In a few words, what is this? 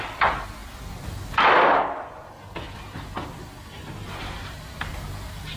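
door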